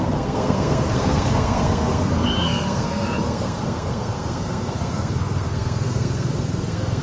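Steady outdoor background noise, with two brief high chirps a little over two and a half and three seconds in.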